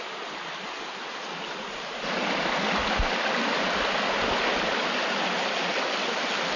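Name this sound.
stream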